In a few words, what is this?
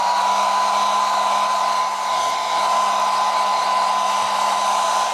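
hair dryer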